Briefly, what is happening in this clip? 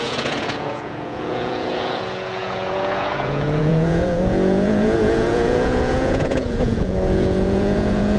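Lancia Delta Integrale 16v's tuned turbocharged four-cylinder engine pulling hard on track, its revs rising and falling. It is heard first from trackside.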